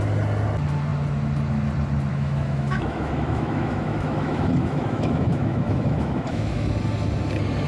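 Diesel engines of heavy earthmoving machines running: a Komatsu GD555 motor grader and a Hidromek crawler excavator, a steady low engine drone whose note shifts abruptly a few times.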